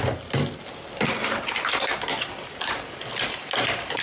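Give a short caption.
Spaghetti with mussels being stirred and tossed in a non-stick frying pan with a spoon.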